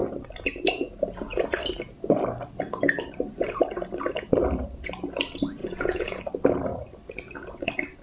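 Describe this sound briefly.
Close-mic slurping and gulping of a blue drink sucked through the spout of a bird-shaped glass: many short, sharp wet mouth sounds and swallows, with surges of slurping.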